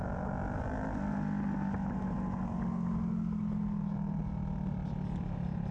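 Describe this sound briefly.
Motorcycle engine running under way.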